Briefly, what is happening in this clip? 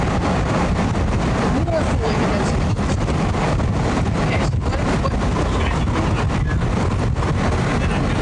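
Loud, steady low rumble of wind buffeting the microphone and a car driving on the road, heard inside the moving car.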